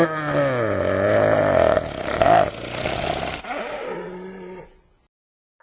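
Striped hyena giving a long drawn-out call that falls in pitch over the first second, then holds and shifts to a lower tone before stopping about five seconds in. A second, higher call begins just before the end.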